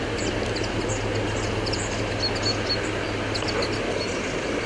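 Outdoor ambience: steady background hiss with a low hum, and faint, short, high chirps of small birds scattered throughout. One brief click a little past halfway.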